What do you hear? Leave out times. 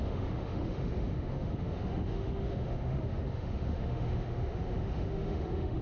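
Motorcycle engine running while riding at road speed, its pitch shifting a few times, over a heavy rumble of wind and road noise.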